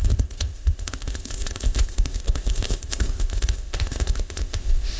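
Typing on a computer keyboard: quick, irregular keystrokes for about five seconds, then a single click near the end, over a low steady hum.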